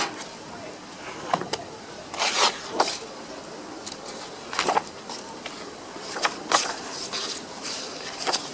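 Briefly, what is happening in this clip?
Pages of a softcover book turned and flipped by hand: short papery rustles and flicks at irregular intervals.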